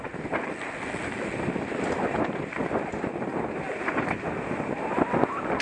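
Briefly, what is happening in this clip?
Wind rushing over an action camera's microphone, together with the rattle and knocking of a mountain bike jolting down a rough dirt trail.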